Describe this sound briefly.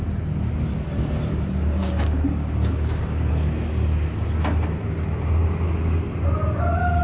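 A low steady rumble throughout.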